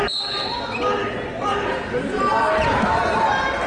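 Background voices of people talking in a large gym during a wrestling bout, with a short high-pitched squeak or tone lasting under a second, about a third of a second in.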